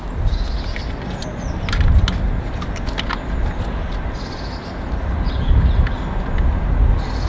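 A few light clicks and taps as a small screw is threaded by hand into the aluminium housing of an engine's camshaft position sensor, over a low, uneven rumble.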